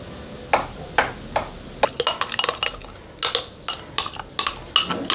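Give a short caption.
Wire whisk beating a white creamy mixture in a glass bowl.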